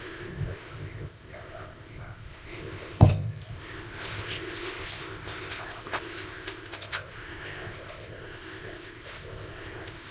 Ascolto il tuo cuore, città. I listen to your heart, city. Chapter XIII - Postal office and shopping in the time of COVID19 Soundwalk
Wednesday March 18 2020. Walking to Postal Office and shopping, San Salvario district, Turin, eight day of emergency disposition due to the epidemic of COVID19.
Start at 10:45 a.m. end at 11:20 a.m. duration of recording 35'03''
The entire path is associated with a synchronized GPS track recorded in the (kml, gpx, kmz) files downloadable here:
18 March 2020, 10:45